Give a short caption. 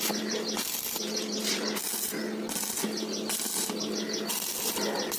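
Stick (arc) welding on the steel shell of a concrete mixer drum: the arc crackles and sputters, stopping and restarting several times as beads are laid along the patch seams, over a steady low hum.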